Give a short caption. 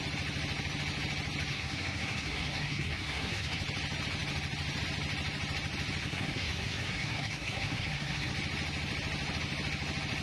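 Sawmill band saw running steadily while its blade rips lengthwise through a very hard log on the carriage: a constant motor hum under a steady higher-pitched saw whine.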